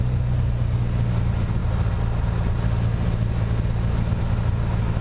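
Piper PA-28 Warrior III's four-cylinder Lycoming engine and propeller droning steadily on final approach, heard inside the cockpit.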